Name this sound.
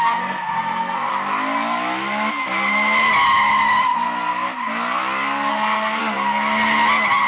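car tyres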